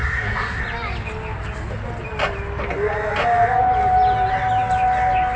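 Birds calling over a steady held tone that steps up slightly in pitch a little past halfway through, with a low rumble underneath.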